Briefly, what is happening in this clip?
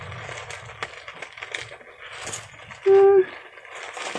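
Loose sewing buttons clicking and rattling as they are handled and sifted.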